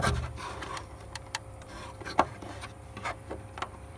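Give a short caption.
Light plastic clicks and rubbing from a small wedge bulb being pulled from its socket and a twist-lock bulb socket being worked out of a scooter's front light housing: scattered ticks.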